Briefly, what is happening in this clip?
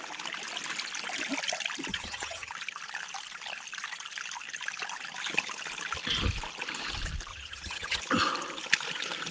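Water from a snowmelt-fed spring running out of a pipe, trickling and splashing into a plastic trough.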